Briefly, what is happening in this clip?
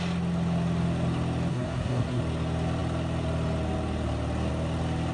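Cold start of a GM 2.2-litre Ecotec L61 four-cylinder engine with its intake resonator removed.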